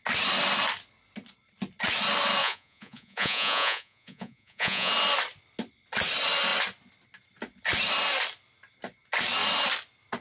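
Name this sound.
power drill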